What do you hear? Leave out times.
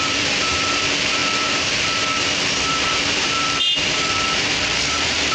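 Wheel loader's diesel engine running under load.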